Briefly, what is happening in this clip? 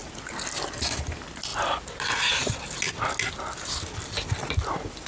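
People slurping and chewing Chapagetti instant noodles, with irregular wet mouth smacks and clicks.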